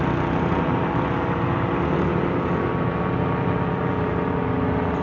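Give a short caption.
Small engine running at a steady speed, a droning hum that barely changes in pitch.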